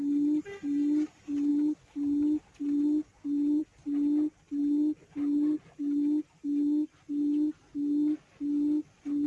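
Recorded quail call played as a lure through a speaker: one low hooting note repeated very evenly, about twice a second.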